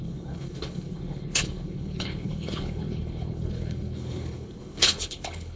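Sharp knocks and clinks, the loudest about four and a half seconds in, followed by a quick run of smaller clicks, over a steady low hum.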